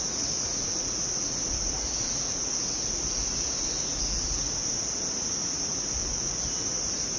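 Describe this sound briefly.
Steady, high-pitched chorus of crickets and cicadas.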